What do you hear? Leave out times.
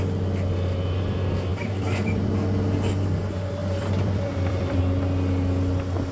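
Engine of a machine levelling stone, running steadily, its pitch shifting a little, with scattered knocks and clanks over it.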